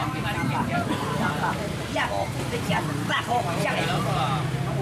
福和橋市場, Yonghe Dist., New Taipei City - the traditional market
Walking in the traditional market, Traffic Sound
Zoom H4n
Yonghe District, 福和橋機車專用道, 21 May 2011, ~11:00